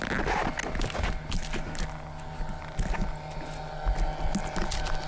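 Irregular knocks, clicks and rustling as a body-worn camera is jostled while the wearer moves over sandy grass, with a faint steady hum underneath.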